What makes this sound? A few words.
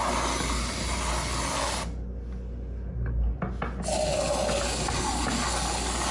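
whipped cream can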